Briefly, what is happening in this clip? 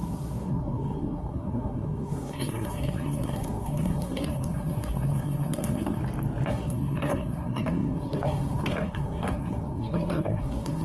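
An egg frying in hot oil in a black iron pan.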